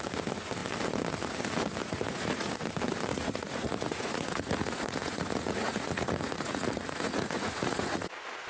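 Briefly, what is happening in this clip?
Heavy rain falling on a nylon tarp stretched over a tent, a dense steady noise.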